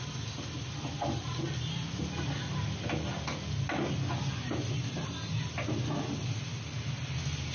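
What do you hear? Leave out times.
Wingko cakes sizzling steadily in a metal wingko mould pan on a gas stove, with a fork scraping and clicking against the pan as the cakes are lifted and turned. There are scattered sharp clicks.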